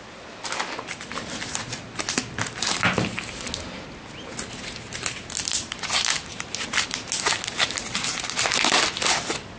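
Plastic twist wrapper of a Nimm2 candy crinkling and crackling as it is untwisted and pulled open by hand. The crackles come and go unevenly and are loudest shortly before they stop, near the end.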